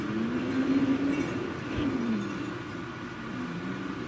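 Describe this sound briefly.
A motor vehicle's engine passing.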